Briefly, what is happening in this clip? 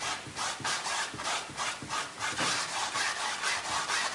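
Cotton swab scrubbing quickly back and forth over acrylic paint on canvas: a dry, scratchy rubbing made of many short strokes.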